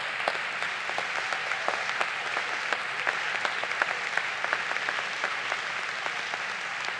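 Audience applauding steadily: a dense patter of many hands clapping that holds at an even level throughout.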